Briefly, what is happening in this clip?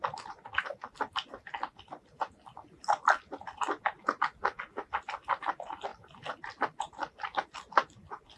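Close-miked chewing of crunchy stir-fried vegetables.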